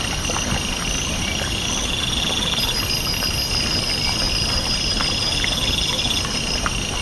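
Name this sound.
insects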